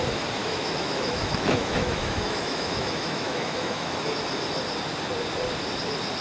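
Outdoor evening ambience: insects trilling steadily over a constant hiss, with one faint click about one and a half seconds in.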